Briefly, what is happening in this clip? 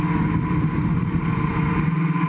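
Gaui 500X quadcopter's electric motors and propellers running steadily, heard close up from on board, with the pitch wavering slightly as the throttle changes. Low rumbles of wind hit the microphone now and then.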